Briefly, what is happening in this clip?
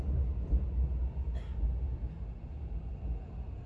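Inside a Hong Kong MTR C-train metro car under way.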